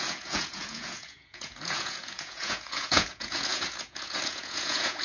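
Clear plastic packets of folded suit fabric crinkling and rustling as they are handled and laid down, with a short lull about a second in and a sharp crackle about two and a half seconds in.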